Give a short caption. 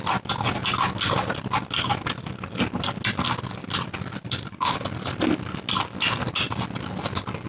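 Two people chewing and smacking their lips as they eat chicken curry and rice by hand, heard as a dense run of irregular short wet clicks and smacks.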